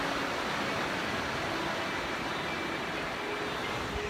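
Ocean surf breaking and washing up a sandy beach, a steady rushing noise.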